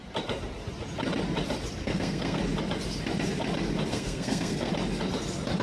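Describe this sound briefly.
Train passing by, its wheels clicking over the rail joints.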